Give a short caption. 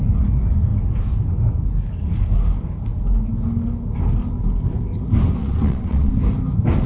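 NGT12 low-floor tram running along street track, heard on board as a loud, steady low rumble of wheels and running gear.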